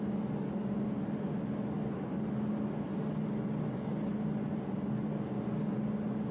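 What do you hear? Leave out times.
Desktop jewelry fiber laser welding machine running with a steady hum, and a few sharp ticks scattered through it.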